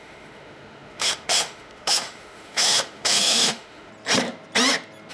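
Cordless drill/driver run in about seven short bursts, the longest near the middle, its motor whine rising as each burst spins up, as it drives a drywall screw into a pine board.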